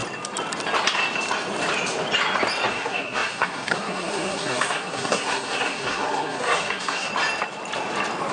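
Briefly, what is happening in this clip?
Steel mine tubs rolling along narrow-gauge rails: wheels clattering and knocking continuously, with metal clanks and a thin wheel squeal that comes and goes.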